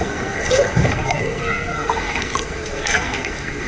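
Milk dripping and trickling off a steel ladle as it is ladled between pots, faint, with a few light clinks and taps about a second in and again near three seconds.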